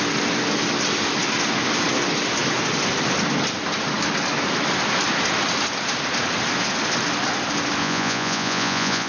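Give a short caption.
Refrigerator recycling plant machinery running: a steady, dense crackle of many small clicks and rattles, with a faint low hum that comes and goes.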